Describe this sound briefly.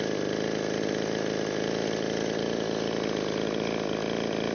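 Two-stroke clone chainsaw of about 62 cc idling steadily, with no cutting.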